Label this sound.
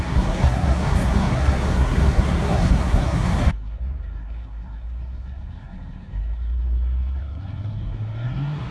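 car engine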